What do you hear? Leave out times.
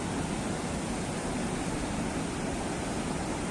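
Steady, even rush of river water pouring through the opened gates of a river barrage.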